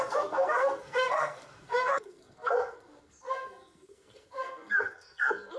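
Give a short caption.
A dog barking repeatedly.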